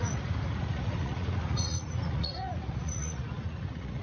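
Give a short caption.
Busy street ambience: a steady rumble of motor traffic, auto-rickshaws and motorbikes, with scattered voices of a crowd and short horn toots now and then.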